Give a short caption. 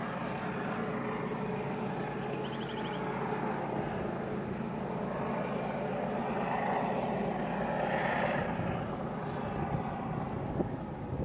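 Diesel locomotives of a narrow-gauge freight train running in the distance and drawing nearer, a steady engine rumble with a low hum.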